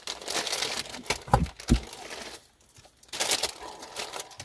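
Hands handling a car-stereo wiring harness and plastic connectors in a dashboard radio opening. Two spells of rustling and light plastic knocks: the first runs about two and a half seconds, and a shorter one comes after a brief pause.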